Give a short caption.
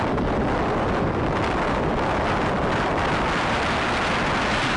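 Steady rush of wind on the microphone and road noise from a moving car, heard from inside the car.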